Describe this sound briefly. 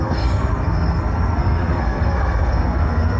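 Outdoor night background noise: a steady low rumble and a constant thin high-pitched tone.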